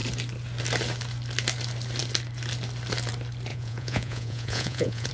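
Padded bubble mailer crinkling and rustling in irregular crackles as it is pulled and worked open by hand.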